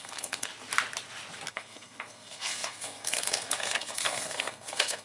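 Clear cellophane gift-basket wrapping crinkling irregularly as it is handled and turned over.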